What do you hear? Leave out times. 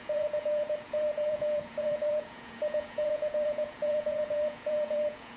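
Morse code sidetone from an Icom IC-7300 transceiver: a single high tone keyed on and off in dots and dashes.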